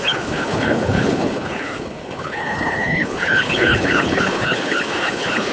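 Surf washing in, swelling and easing, with a flock of birds giving many short rising-and-falling calls over it and one longer held call partway through.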